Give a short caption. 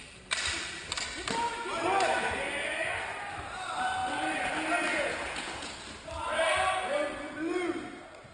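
Sword-and-buckler fencing: a few sharp knocks and clashes of swords and bucklers, spread through the bout, under the voices of people around a large, echoing sports hall.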